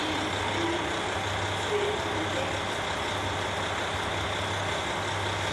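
Steady low drone of a KiHa 40 diesel railcar's engine as the two-car set runs slowly into the station, an even hum with no sudden changes.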